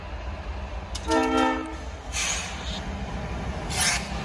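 Short blast of a CSX freight locomotive's horn, a chord of several tones lasting under a second, about a second in. It sounds over the low rumble of the approaching diesel locomotives.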